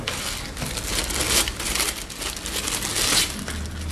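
Thin plastic packaging bag crinkling and rustling as a charger cable is pulled out of it and out of a cardboard box, an irregular crackle that stops shortly before the end.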